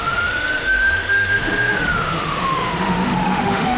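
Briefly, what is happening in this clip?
Emergency vehicle siren wailing: a single tone that rises quickly, holds.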